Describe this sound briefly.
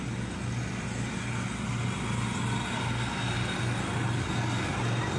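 An engine running steadily close by.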